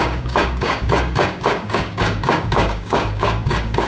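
Santoku-style kitchen knife finely chopping dill on a wooden cutting board: quick, even knocks of the blade on the wood, about four a second.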